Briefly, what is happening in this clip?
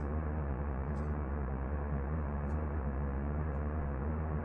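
Deep, steady drone of an Airbus A320 cabin in flight: engine and airflow noise heard from a window seat over the wing, unchanging in level and pitch.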